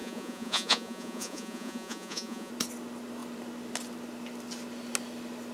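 A few small, scattered clicks and taps from handling a metal measuring spoon and the cap of a fragrance-oil bottle, over a steady low hum.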